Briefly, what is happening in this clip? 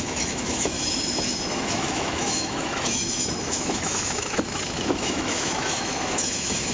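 Class 37 diesel locomotives, English Electric V12 engines, working a train, heard from an open window close behind them, with the wheels clattering over rail joints. High wheel-flange squeal comes and goes on the curve.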